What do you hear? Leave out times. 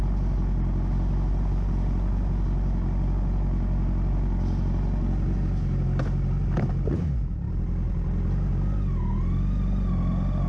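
Kawasaki Z1000's inline-four engine idling steadily.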